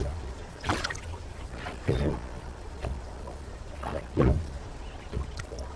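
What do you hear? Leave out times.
Small waves lapping and slapping against the hull of a small boat.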